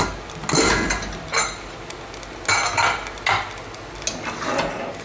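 A stainless steel pressure cooker being opened: a steel ladle clinks against the lid and the lid knocks against the pot. There are half a dozen separate metallic clanks, the loudest about a second in.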